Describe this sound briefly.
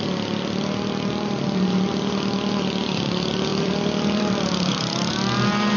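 Gas push lawn mower engine running steadily while cutting tall grass.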